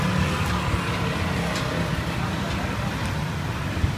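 Street ambience: a steady low rumble of passing traffic with indistinct voices.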